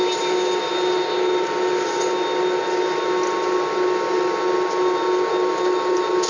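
Jet airliner engines running steadily, heard inside the cabin: an even rushing noise with a constant whine.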